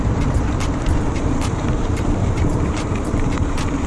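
Motorcycle under way: steady wind and road noise over a low engine hum, broken by many brief crackles of wind hitting the microphone.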